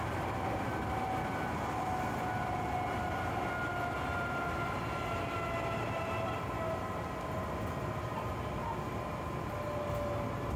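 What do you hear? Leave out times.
Kintetsu 6020 series electric train running, heard from inside the front car: a steady rumble of wheels and running gear.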